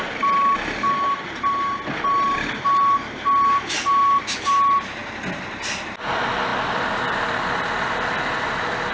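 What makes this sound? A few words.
backup alarm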